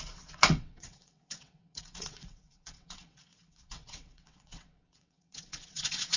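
Trading card pack and cardboard box handled by gloved hands: scattered light clicks and rustles as a pack is pulled from the box, then, near the end, dense crinkling of the pack's wrapper as it is worked open.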